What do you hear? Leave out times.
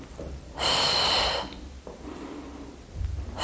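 A woman's paced breathing.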